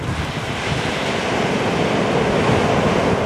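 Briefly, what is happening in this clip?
Small ocean waves breaking close to shore and washing up the sand in a steady surf wash.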